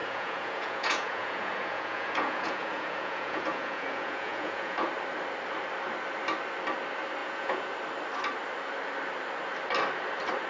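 Screwdriver working the screws that fasten a carry handle to a 3D printer's metal panel: about ten sharp, irregularly spaced clicks over a steady hiss, the two loudest near the end.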